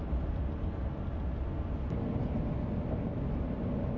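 Road and engine noise heard inside the cabin of a moving Chevrolet: a steady low rumble at driving speed.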